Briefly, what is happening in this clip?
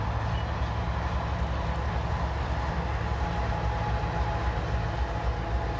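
Diesel locomotives of a freight train, a GE ES44C4 leading GE C44-9W units, running with a steady low engine drone as the train approaches and passes.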